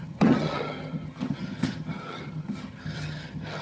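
A man breathing hard during a kettlebell clean and lunge: one sharp breath out about half a second in, then fainter, shorter breaths.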